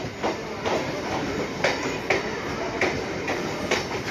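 Train running on the rails, heard from an open doorway: a steady rolling rumble with sharp, irregularly spaced clacks of wheels over rail joints, several of them in the few seconds.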